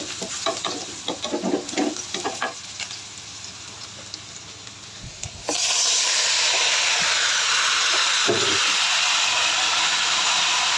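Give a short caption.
Sliced onion, red chili and garlic sizzling in oil in a wok, with stirring scrapes and taps against the pan in bursts.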